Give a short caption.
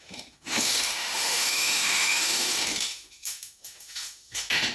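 Small metal clicks and scrapes of wire strippers and copper wires being worked in a light-switch box.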